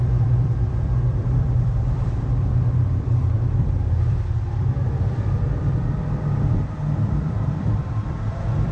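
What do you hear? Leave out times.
Motorboat engines running at speed, a steady low drone under wind buffeting the microphone and water rushing past the hull.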